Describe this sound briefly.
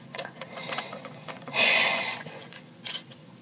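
Plastic Lego pieces clicking and tapping as they are handled and set into a model on a hard stone table.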